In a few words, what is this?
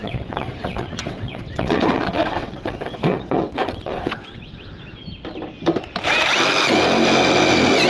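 cordless drill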